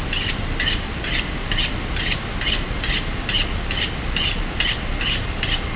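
A bird calling repeatedly in the distance: a faint, short, harsh note about twice a second, stopping shortly before the end.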